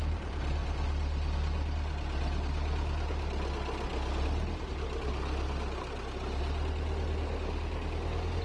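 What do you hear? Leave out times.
1930 Ford Model AA truck's four-cylinder flathead engine idling steadily through its short exhaust, with a strong, deep low end.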